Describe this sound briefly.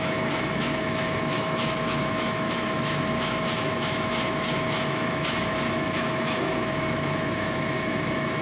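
A machine running steadily with a low drone.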